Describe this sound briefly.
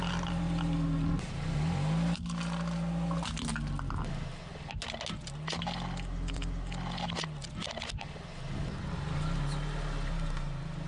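Car creeping slowly, its engine running low with the pitch rising and falling a few times.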